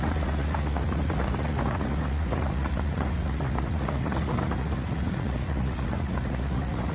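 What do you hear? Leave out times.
Thames Clipper river boat under way: its engines run with a steady low hum under a rushing noise of wind buffeting the microphone and water going past the hull.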